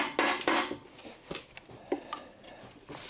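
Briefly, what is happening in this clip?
Hammer tapping a Polaris Sportsman 570 transaxle cover down onto its case, seating it on fresh gasket maker.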